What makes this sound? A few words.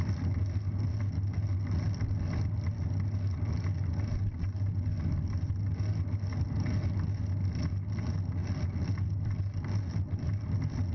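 wind noise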